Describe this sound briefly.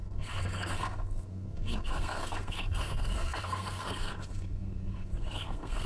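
Small 1/24-scale RC rock crawlers driving over logs and concrete near the camera: bursts of scraping and rustling from tyres and chassis, with quieter gaps between, over a steady low hum.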